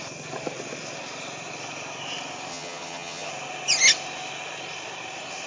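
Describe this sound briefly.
A motor vehicle passes by.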